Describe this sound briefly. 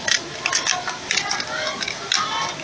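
Young rabbits chewing and rustling leafy greens: faint, irregular, crisp clicks and crunches.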